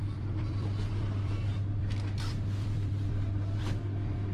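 Steady low machine hum, with a couple of short scraping sounds about two seconds in and again near the end.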